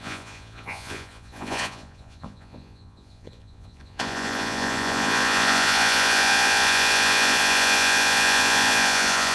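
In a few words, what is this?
power drill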